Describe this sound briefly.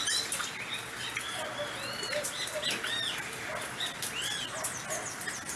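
Carib grackles chirping and calling, a steady run of many short, quick notes.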